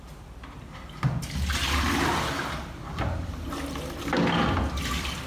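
Water splashing and sloshing in a plastic washing-up basin at a kitchen sink. It starts about a second in, with a sharper, louder splash about four seconds in.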